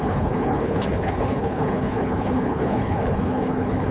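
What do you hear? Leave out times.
Electric locomotive running at about 50 km/h, heard from inside the cab: a steady mechanical hum with a few faint clicks from the wheels.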